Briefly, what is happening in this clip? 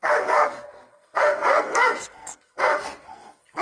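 Dog barking angrily in rapid volleys of several barks, about seven volleys with short pauses between them.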